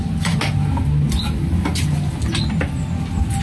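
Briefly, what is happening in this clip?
Scattered metal clicks and light knocks from hand work with a long metal tool on a motorcycle's rear frame, over a low steady hum.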